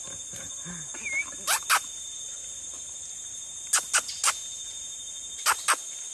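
Steady, high-pitched insect drone of tropical forest, broken by sharp, very short clicks or chirps in twos and threes, about two seconds apart.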